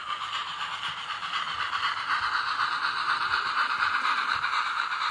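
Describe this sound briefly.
Sound-fitted OO-scale model of a GWR Manor 4-6-0 steam locomotive running with its coaches: the LokSound 5 decoder's steam sound through the model's small speaker, mixed with the rattle of wheels on the track, growing louder as the locomotive comes close.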